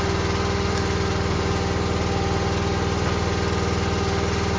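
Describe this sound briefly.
Small gas engine of a Wolfe Ridge 28-ton log splitter running steadily.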